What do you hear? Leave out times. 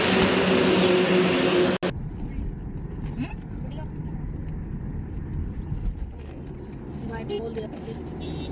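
A car driving along a road, heard from inside the car: engine and road noise.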